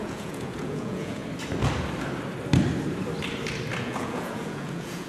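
Two heavy thuds of a body hitting padded tatami mats during a throw and fall, the first about one and a half seconds in and a louder one about a second later.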